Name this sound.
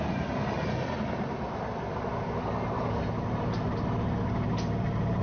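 train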